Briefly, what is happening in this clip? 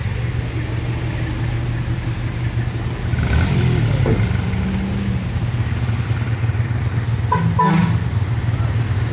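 Motorcycle engines on a wet road: one running steadily nearby while others pass.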